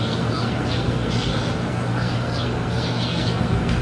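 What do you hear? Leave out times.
Small birds chirping in many short, high calls over a steady electrical hum.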